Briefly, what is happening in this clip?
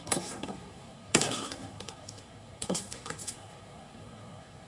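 Steel ladle clinking and scraping against a metal saucepan and wire-mesh strainer as half-boiled ivy gourd pieces are scooped out and drained; scattered clinks and knocks.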